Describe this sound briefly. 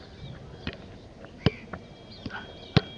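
A football being kicked and juggled.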